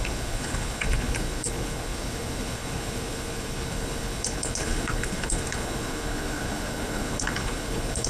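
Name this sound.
computer keyboard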